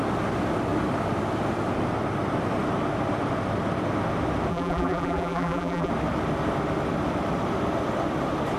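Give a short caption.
ScotRail Inter7City HST, a diesel train of Class 43 power cars and Mk3 coaches, running loud and steady at the platform.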